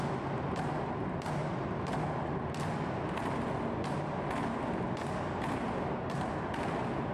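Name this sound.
drum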